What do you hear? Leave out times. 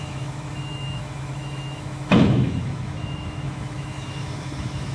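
Case CX220C excavator's diesel engine running under load while its travel alarm beeps steadily as the tracks move.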